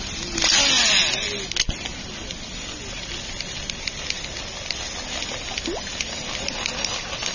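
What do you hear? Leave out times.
Baitcasting reel being handled and wound during a lure retrieve.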